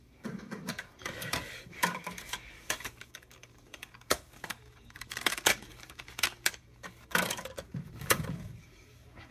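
Handling noise around a CD boombox: irregular sharp clicks and knocks with soft thumps in between, the loudest clicks about four and a half, five and a half and eight seconds in.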